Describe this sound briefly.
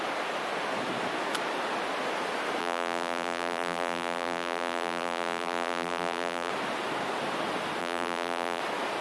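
Ocean surf breaking and washing up on a sandy beach, a steady rushing noise, with wind blowing on the microphone.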